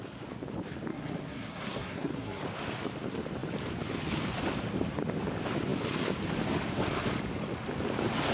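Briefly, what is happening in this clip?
Wind buffeting the microphone in irregular gusts, over the wash of choppy open water and waves.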